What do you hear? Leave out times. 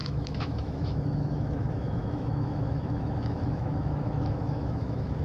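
Steady drone of airliner engines and rushing air heard inside the passenger cabin during the descent to land.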